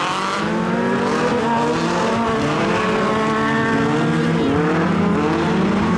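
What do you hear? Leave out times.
Several stock-car engines racing on a dirt oval, overlapping one another. Their pitches keep rising under acceleration and dropping off again as the cars run through the turns, a continuous loud engine noise.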